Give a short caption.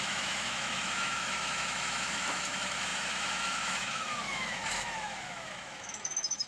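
Caterpillar D6R crawler dozer's diesel running as it tracks and turns on gravel, with a wavering whine over the engine.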